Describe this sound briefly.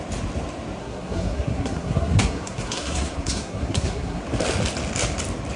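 Foil-wrapped chocolates crinkling and tapping as a toddler handles them and tips them out of a plastic tub, in irregular crinkles and small knocks.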